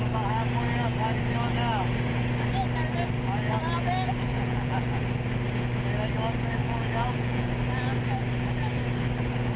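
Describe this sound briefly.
Single-engine propeller plane droning steadily, heard from inside the cabin while climbing to jump altitude.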